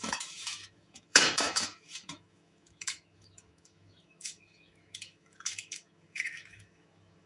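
An egg cracked on a stainless-steel mixing bowl: a sharp knock about a second in is the loudest sound, followed by scattered light clicks and taps against the steel as the shell is handled.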